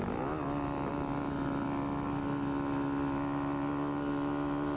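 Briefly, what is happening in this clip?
Yamaha Sirius FI underbone motorcycle's single-cylinder four-stroke engine running under load on a climb, heard from the rider's seat.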